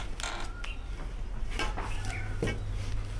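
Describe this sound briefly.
Iron weight plates clinking and clanking on a loaded barbell as it is lifted and lowered in repeated reps, in irregular sharp knocks, some ringing briefly.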